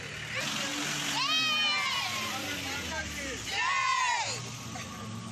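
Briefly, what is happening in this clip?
Women shouting and cheering in several long, high calls from the back of an open jeep, over a vehicle engine running.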